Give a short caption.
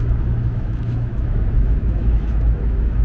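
City street ambience: a steady low rumble of traffic and urban hum, with no distinct events.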